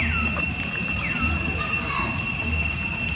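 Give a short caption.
Insects droning without a break as a steady high-pitched whine.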